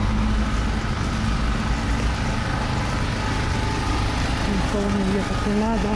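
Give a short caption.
Steady street noise of traffic on a wet city road, a continuous low rumble.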